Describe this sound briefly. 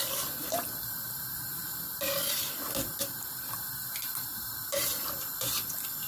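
Metal ladle stirring a thin, watery curry in a stainless steel pot: liquid sloshing, with a few scattered clinks of the ladle against the pot.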